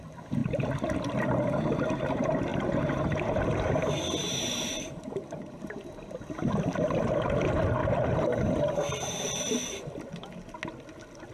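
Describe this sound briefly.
Scuba diver breathing through a regulator underwater.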